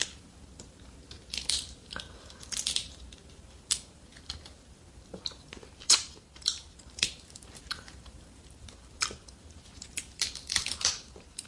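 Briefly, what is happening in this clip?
Snow crab leg shells cracked and peeled apart by hand, with many short, irregular crackles and snaps, and eating sounds from the mouth in between.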